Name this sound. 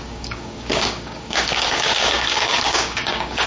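plastic bag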